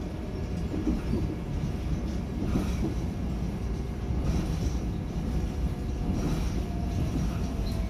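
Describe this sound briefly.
Seoul Subway Line 4 electric train (set 454, Mitsubishi GTO-VVVF) running, heard from inside the passenger car.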